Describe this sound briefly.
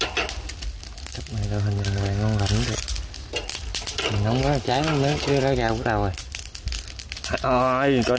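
Rapid, irregular crackling and crinkling clicks from handling salt-crusted grilled tilapia on a hot charcoal grill and laying them on banana leaves.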